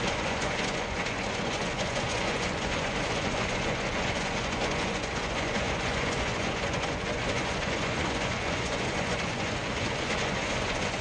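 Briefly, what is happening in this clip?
Hail and rain drumming steadily on a truck's cab and windscreen, heard from inside the cab, mixed with tyre noise on the slushy road.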